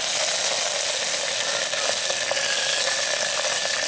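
A steaming pot boiling hard over an open wood fire: a steady loud hiss with scattered small crackles, and a thin steady high tone alongside.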